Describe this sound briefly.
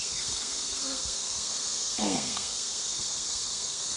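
Honeybees buzzing steadily around an opened, crowded hive.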